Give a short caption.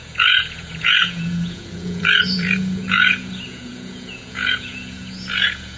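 Toucan calling.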